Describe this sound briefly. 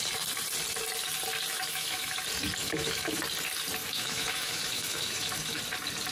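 Hot oil sizzling and crackling in a frying pan after chicken back pieces have been fried in it, with the burner just turned off. A few sharp clicks stand out.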